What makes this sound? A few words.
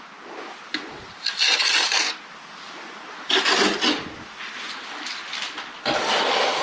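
drywall knife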